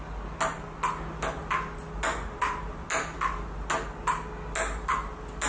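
Table tennis ball clicking back and forth in a steady rally, bouncing on a hard table and off a paddle, about two to three hits a second over a low hum.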